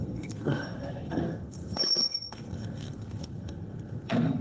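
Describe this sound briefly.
Scattered clunks and knocks of heavy steel suspension parts and hand tools being handled while a front brake and upright assembly is fitted.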